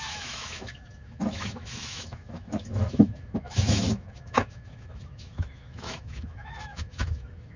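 Kitchen tap water running in short bursts as a steel bowl is rinsed in a sink, with metal dishes clinking and knocking in between.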